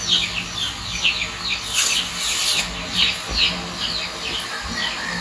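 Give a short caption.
Small birds chirping over and over, quick short falling chirps.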